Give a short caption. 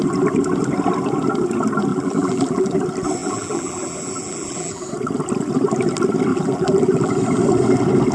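Scuba regulator breathing heard underwater: slow breaths, each inhalation a high hiss through the regulator and each exhalation a long low rumble of bubbles.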